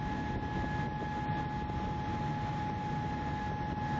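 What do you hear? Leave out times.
Steady drone of a passenger ferry under way: low engine rumble mixed with wind and water noise, with a constant high whine.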